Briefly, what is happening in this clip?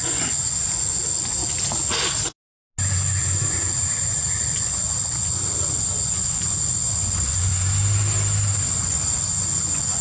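Insect chorus making a steady, high-pitched drone without a break.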